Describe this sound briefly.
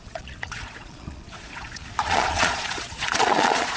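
Water splashing and streaming off a net trap as it is hauled up out of shallow water, with caught fish flapping in the mesh.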